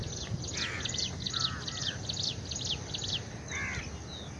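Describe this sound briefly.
Birds calling.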